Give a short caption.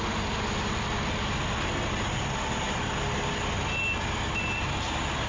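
Fire engines' heavy diesel engines running steadily, with the noise of the big trucks on the move and a hiss of air brakes.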